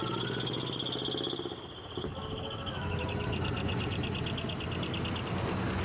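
A decorated truck's diesel engine running with a rapid pulsing beat as the truck passes close by, fading out about one and a half seconds in. A weaker pulsing follows, then a steady low engine hum near the end.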